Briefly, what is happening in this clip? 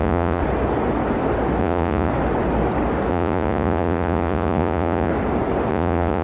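Shallow river rushing over stones: a steady wash of flowing water, with a low rumble of wind on the microphone.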